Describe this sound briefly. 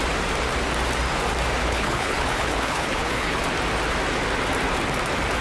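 Steady rain falling on hard surfaces, an even wash of patter with an occasional louder single drop.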